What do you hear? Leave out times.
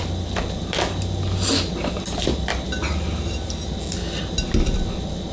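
Chopsticks clinking and scraping against a bowl as noodles are stirred: a string of separate clicks.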